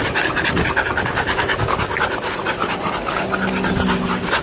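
American bully puppy panting quickly and steadily.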